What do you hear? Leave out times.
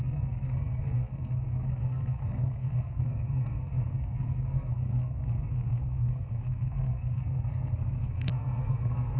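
Wind rushing over the microphone of a GoPro mounted on a moving road bike: a loud, steady, buffeting low rumble.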